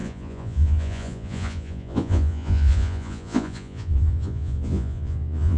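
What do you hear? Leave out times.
Small cardboard boxes being handled and set down inside a large cardboard shipping box: irregular scraping and rustling of cardboard with dull low thumps.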